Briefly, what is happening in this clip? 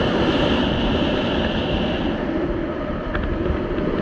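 Wind rushing over the camera's microphone during paraglider flight.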